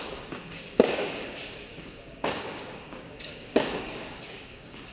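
Tennis ball being struck back and forth by racquets in a baseline rally, a sharp hit about every second and a half. Each hit echoes through the large indoor tennis hall.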